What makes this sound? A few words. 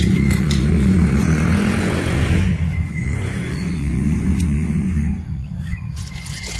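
engine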